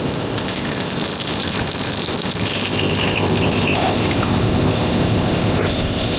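Watermelon juice pouring from a small metal tap into a plastic cup, a thin stream trickling in as the cup fills.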